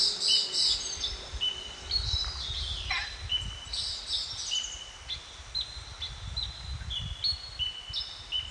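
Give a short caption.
Birdsong.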